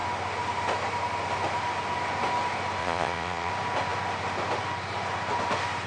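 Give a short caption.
KiHa 40 diesel railcar running along the line: steady engine hum with a high whine and the wheels clicking over rail joints.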